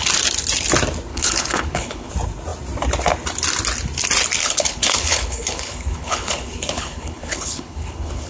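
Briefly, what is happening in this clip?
Cardboard box packaging being handled: irregular crinkling, scraping and small knocks as its flaps are moved.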